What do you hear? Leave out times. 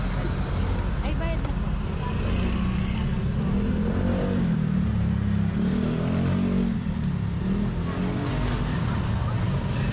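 Motorcycle engine idling steadily with the bike stopped.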